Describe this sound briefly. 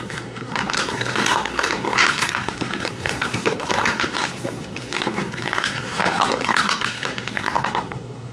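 Paper instruction leaflet being handled and unfolded, crinkling and rustling.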